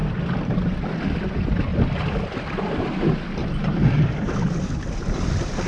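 Wind buffeting the microphone aboard a small boat at sea: an uneven low rumble with a hiss of water and air above it.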